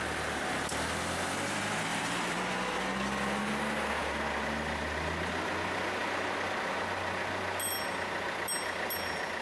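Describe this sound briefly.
Road vehicles passing a closed level crossing.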